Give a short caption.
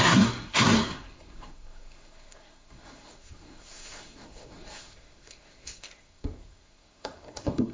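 Cordless impact driver hammering in short trigger bursts as it tightens connector screws joining two cabinet boxes.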